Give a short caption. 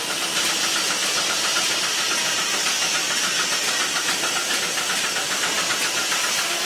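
Belt-driven circular sawmill at work.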